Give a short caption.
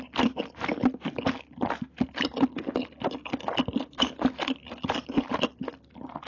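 Close-miked wet chewing of rose tteokbokki, chewy rice cakes and glass noodles in a thick creamy sauce, with quick sticky mouth clicks in rapid succession.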